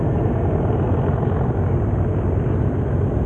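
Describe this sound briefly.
Diesel locomotive engines heard out of sight.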